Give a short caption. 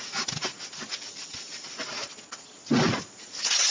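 Gloved hands rummaging and sifting through a pile of sawdust to dig out a metal part, a scratchy rustling with a few knocks.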